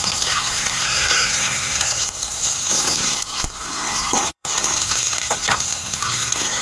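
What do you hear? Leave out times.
Batter-coated cauliflower florets sizzling as they deep-fry in hot oil in an aluminium kadai, with a few sharp clinks of a metal slotted spoon against the pan as the florets are turned.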